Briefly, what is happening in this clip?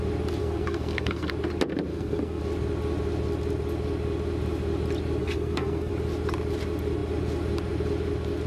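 An engine idling with a steady low hum that does not change, with a few light knocks and clicks on top.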